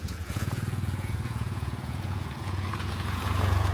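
Motorbike engine running close by, growing louder toward the end.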